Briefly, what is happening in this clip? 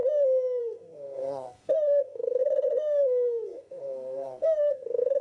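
An albino puter (collared dove) cooing continuously and vigorously.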